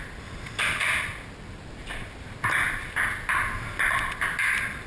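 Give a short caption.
Hollow clicks of a ping-pong ball striking hard surfaces.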